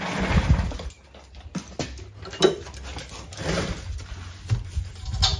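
A German Shepherd dog close by, making a few breathy huffs and snuffles: one near the start, one a little past the middle and one near the end, with a few light clicks between them.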